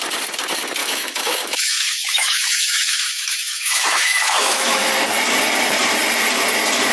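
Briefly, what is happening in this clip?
Factory machinery making oil-filter parts, running with dense metallic rattling and clicking. The sound changes abruptly several times.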